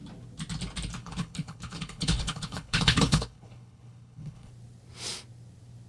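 Computer keyboard typing: a rapid run of keystrokes lasting about three seconds, heaviest near its end, then a short soft hiss about four and a half seconds in.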